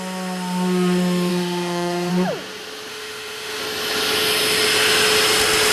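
Random orbital sander with a P400 aluminium oxide disc running on a gelcoat GRP panel with a steady hum, switched off about two seconds in, its pitch dropping away as it stops. A steady rushing hiss then builds up.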